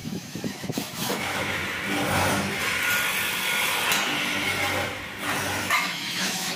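Cordless drill running for about five seconds as it drives a screw into the light-gauge metal ceiling frame. It builds about half a second in and drops off about five and a half seconds in.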